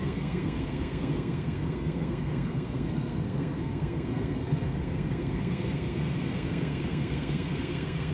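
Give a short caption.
Steady cabin noise of a jet airliner in flight: a constant low rumble and rush of the engines and airflow heard from inside the passenger cabin.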